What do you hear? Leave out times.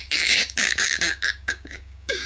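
A man laughing hard in bouts after a short quiet pause.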